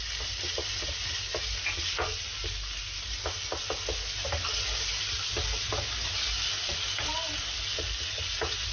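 Chopped tomatoes and garlic sizzling in hot oil in a nonstick frying pan, stirred with a wooden spatula that knocks now and then against the pan. The sizzle cuts off shortly before the end.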